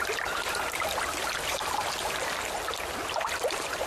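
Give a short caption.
A small stream babbling and trickling, with many small splashes and drips.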